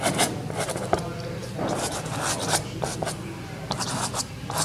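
Square soft pastel stick swiped across paper in a run of short, irregular strokes, then fingertips rubbing over the pastel to soften the cloud edges.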